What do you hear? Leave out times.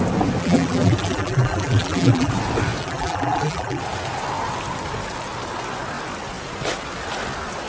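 Heavy rain with rumbling thunder.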